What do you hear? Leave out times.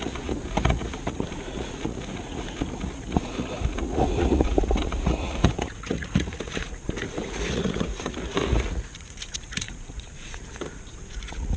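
Hobie Mirage pedal-drive kayak under way: water washes along the plastic hull, with irregular small knocks and clicks.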